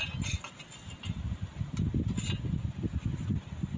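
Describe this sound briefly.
Short metallic clinks and taps in a few clusters as a stainless steel tube, steel washers and a steel ruler are handled on concrete, over wind buffeting the microphone.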